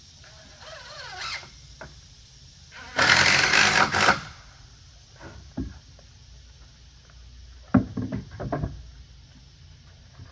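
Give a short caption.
Cordless drill driving screws into the wooden deck railing in short bursts.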